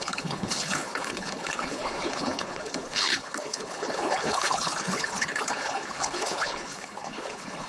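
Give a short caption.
Water lapping and splashing.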